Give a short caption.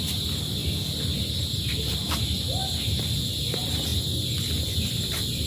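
Insects trilling steadily and high-pitched.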